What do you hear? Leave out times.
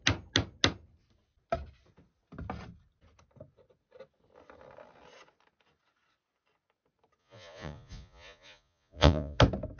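Hammer driving nails into wooden boards.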